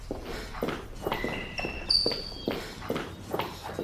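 Footsteps of people walking at a brisk pace, about three steps a second, with a few brief high tones around the middle.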